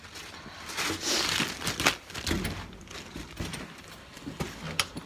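Rustling and handling noise from a phone being moved against clothing, loudest for about a second early on, with a couple of sharp clicks.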